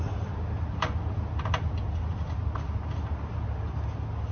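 A few light clicks and taps over a steady low hum: one sharp click about a second in, a quick double click shortly after, and a fainter one later.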